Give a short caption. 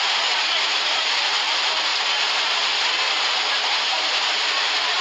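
Heavy rain and fast-flowing lahar floodwater making a steady, unbroken rushing hiss.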